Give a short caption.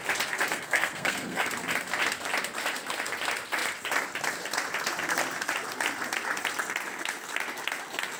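Audience applauding: a large crowd clapping steadily throughout, with voices mixed in.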